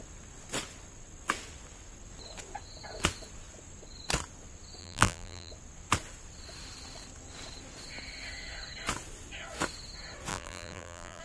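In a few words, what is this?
knife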